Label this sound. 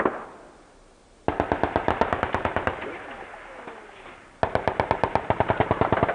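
machine gun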